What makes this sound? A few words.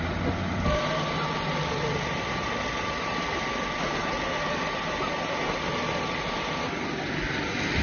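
engine hum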